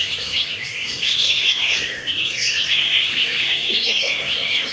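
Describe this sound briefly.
Caged songbirds singing and chirping all at once, a dense, unbroken chorus of quick rising and falling notes from several birds overlapping.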